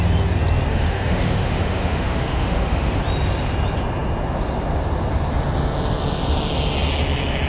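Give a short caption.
GAUI 330X-S quadcopter's electric motors and propellers whirring steadily in flight.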